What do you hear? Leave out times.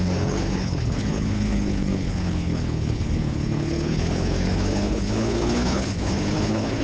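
Ducati Hypermotard's L-twin engine under way, revving up and easing off again and again, its pitch rising and falling with each pull.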